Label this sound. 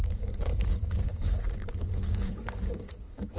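wind noise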